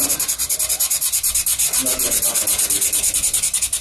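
A Sharpie marker that is running out of ink rubbing on drawing paper in quick back-and-forth shading strokes, about eight a second.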